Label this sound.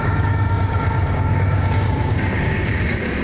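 freight train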